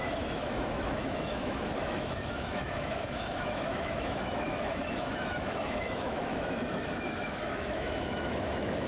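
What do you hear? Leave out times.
Freight train cars (covered hoppers and boxcars of a mixed manifest train) rolling past at close range: a steady, loud rumble and clatter of wheels on rail joints, with faint wheel squeal.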